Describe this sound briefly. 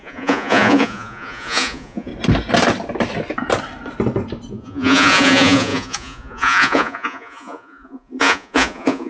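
Small parts and containers being handled and rummaged through on a workbench: irregular clicks, knocks and rustling.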